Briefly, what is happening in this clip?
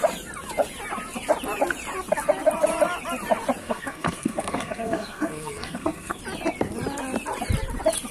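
A flock of Brahma chickens clucking without pause as they feed, with many short, sharp taps of beaks pecking at the ground.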